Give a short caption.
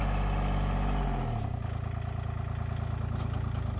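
Kubota compact tractor's diesel engine running steadily while its front loader pushes into brush.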